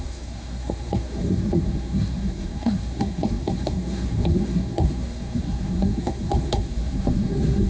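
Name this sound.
stylus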